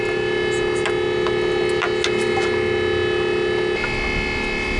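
A steady electrical hum drones throughout and changes pitch about four seconds in. Over it come three short, sharp clicks, around one and two seconds in, of a T-handle driver working the screws of the outboard lower unit's screens.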